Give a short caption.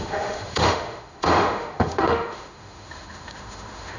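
Meat cleaver chopping through roasted chicken leg quarters on a thick wooden chopping block.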